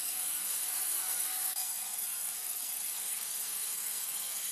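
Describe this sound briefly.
Horizontal band sawmill blade cutting lengthwise through a large log, a steady sawing noise.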